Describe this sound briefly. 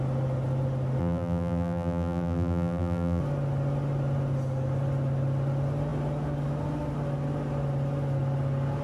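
Nissan V8 engine of an overloaded 6x6 logging truck running steadily under load, heard from inside the cab.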